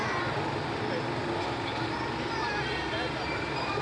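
Indistinct voices over a steady low rumble, with no clear word-by-word speech.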